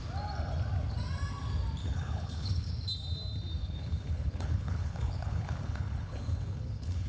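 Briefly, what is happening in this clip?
Sound of a basketball game in a gym: a ball bouncing on a hardwood court and players calling out to each other, over a steady low rumble of the hall.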